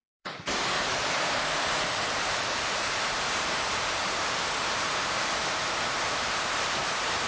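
After a brief silence, an MG 42 machine gun starts firing a long, unbroken burst; its very high rate of fire runs the shots together into one steady, harsh ripping noise.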